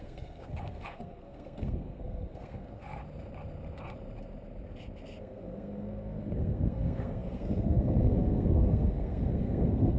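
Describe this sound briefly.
Car moving slowly, with wind buffeting the microphone.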